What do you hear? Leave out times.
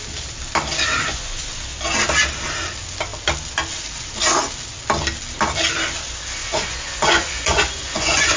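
A metal spatula stirring and scraping flattened-rice upma around an aluminium kadai, with irregular scrapes and taps against the pan over a steady light sizzle of hot oil.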